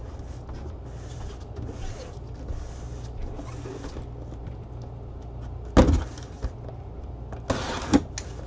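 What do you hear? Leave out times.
Cardboard box being handled and opened by gloved hands.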